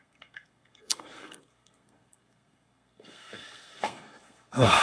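Hand trigger spray bottle misting water onto a canvas: a trigger click and a short hissing squirt about a second in, a longer softer hiss about three seconds in, and a loud hiss near the end.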